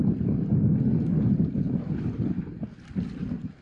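Wind buffeting the microphone in a low, rumbling gust that eases off about three seconds in.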